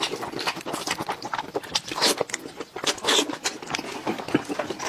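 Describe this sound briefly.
Close-miked wet eating sounds: chewing, lip smacking and slurping of saucy braised sheep's head meat, a dense run of sticky mouth clicks and smacks.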